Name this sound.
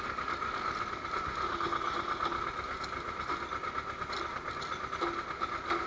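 tractor engine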